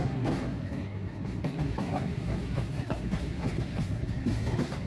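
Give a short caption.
Moving passenger train's wheels clattering over the rail joints: a steady clickety-clack of quick repeated clacks over a constant low rumble, heard close to the track from the side of the running carriage.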